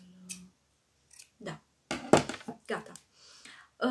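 Small scissors snipping, a few sharp clicks building to a cluster of loud snips about two seconds in, trimming a stray bristle off a makeup brush.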